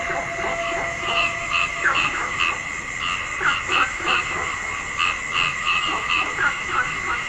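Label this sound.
frogs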